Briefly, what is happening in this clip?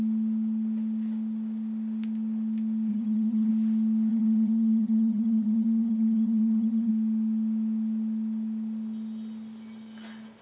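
Frosted quartz crystal singing bowl tuned to A ringing on after being played: one pure, steady low tone with faint higher overtones, its level slowly swelling and dipping.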